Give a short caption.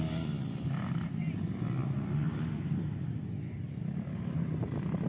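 Motocross dirt bike engines racing, revving up and dropping off as the bikes pass, over a steady low rumble of engines.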